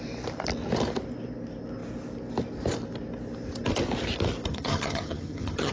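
A series of sharp, irregularly spaced clicks and taps, about a dozen, coming in small clusters, with the loudest pair near the end.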